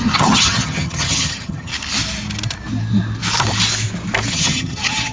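Paper pages of a CD album's lyric booklet being turned by hand: several soft swishes and rustles with a few light clicks, over a low steady hum.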